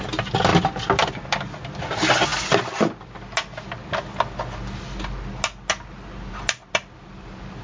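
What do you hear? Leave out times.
Cardboard packaging and a plastic power strip being handled during unboxing.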